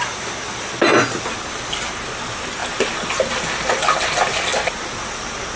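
A sharp knock about a second in, then fuel poured from a metal jerry can through a plastic funnel into a small diesel engine's fuel tank, a splashing trickle lasting about two seconds, with a few light clicks near the end.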